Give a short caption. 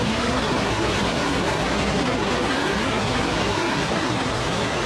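Ocean surf on a sandy beach: low waves breaking and washing in, a steady rushing hiss that swells and eases gently.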